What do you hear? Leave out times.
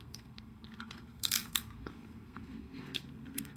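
Cooked Dungeness crab being picked apart by hand and its meat chewed close to the microphone: scattered soft clicks and crackles of shell with wet chewing.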